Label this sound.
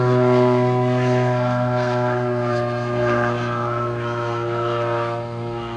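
model airplane engine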